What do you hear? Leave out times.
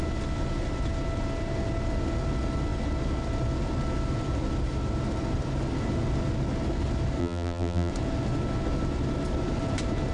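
Cabin sound of a Boeing 787-9 on its takeoff roll: its GEnx-1B engines give a steady whine at one pitch over a heavy, even rumble of the wheels running fast along the runway.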